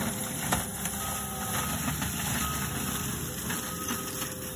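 Forestry mulching machine running steadily while clearing brush. Its backup alarm sounds about four short, single-pitched beeps spaced a little over a second apart, starting about a second in.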